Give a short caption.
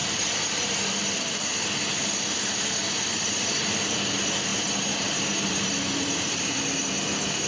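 Loud, steady machinery drone with a low hum and a faint high whine, unbroken throughout.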